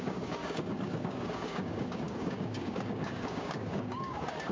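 Street percussion playing a fast, steady rhythm of dense clattering hits over a low drum tone.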